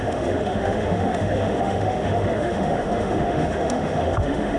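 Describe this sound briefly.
Steady, muffled underwater rushing noise picked up through a camera's waterproof housing, with a faint hiss a few times.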